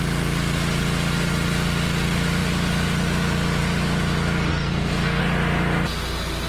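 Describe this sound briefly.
Wood-Mizer LT15 portable band sawmill running, its engine under load as the band blade cuts through a pine cant.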